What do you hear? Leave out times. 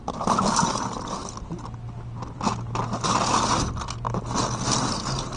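Loose LEGO bricks clattering and scraping against each other and the sides of a plastic storage tub as a hand rummages through them and shifts large baseplates.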